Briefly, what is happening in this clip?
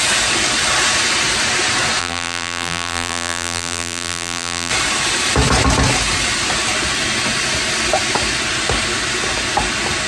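Shredded cabbage, chicken and vegetables sizzling steadily in a hot wok, stirred with a wooden spoon.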